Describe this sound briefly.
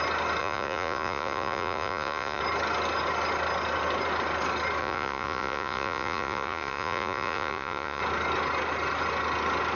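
Borewell drilling rig running steadily, its engine and compressor droning while water is blown out of the freshly drilled bore.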